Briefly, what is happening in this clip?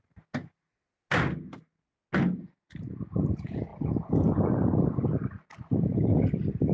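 Knocks, bumps and rustling from a phone being handled and carried, picked up by its own microphone. The sound comes in chunks that cut off suddenly.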